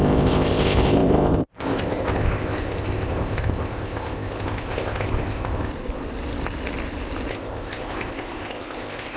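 Wind buffeting the microphone during a bicycle ride, broken off abruptly about a second in; after the cut, a quieter steady rush of riding noise with scattered small clicks.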